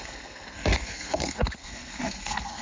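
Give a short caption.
Wading and pushing through palmetto brush and shallow muddy swamp water: continuous rustling and sloshing.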